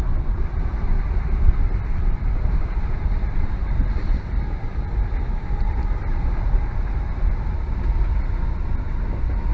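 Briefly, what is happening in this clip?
Steady rumble of a diesel passenger train running along the line, heard from inside the carriage: wheels on the rails and the running noise of the train.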